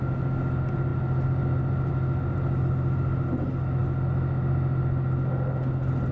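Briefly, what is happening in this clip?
JR Central Series 85 diesel multiple unit running at speed, heard from inside the lead car: the steady drone of its diesel engines with a steady high whine above it, over the noise of the wheels on the rails.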